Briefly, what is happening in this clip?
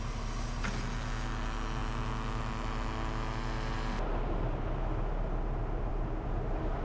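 Engine and machinery hum at a grain elevator.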